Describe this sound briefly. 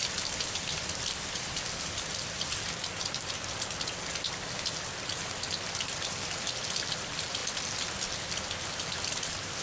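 Steady rain falling: a fine, even patter of many drops, with a few louder single drops standing out now and then.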